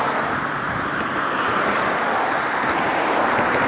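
Steady road traffic noise from cars driving across the bridge: an even, continuous hiss with no single vehicle standing out.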